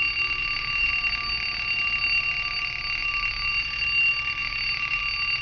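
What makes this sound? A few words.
alarm clock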